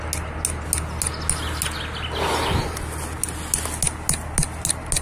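Sharp, high-pitched ticks repeated about three times a second, broken by a short pause with a soft rustle near the middle before the ticking resumes.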